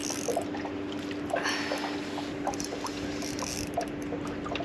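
A boat's steady low hum, with water slapping and knocking against the hull every second or so.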